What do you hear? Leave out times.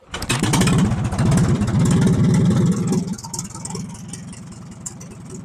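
Short knocks and clatters around the 1949 Case D tractor's four-cylinder engine.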